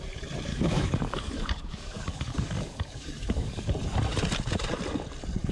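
Water sloshing and splashing in a bass boat's livewell as a hand reaches in for a fish, with knocks from handling and wind on the microphone.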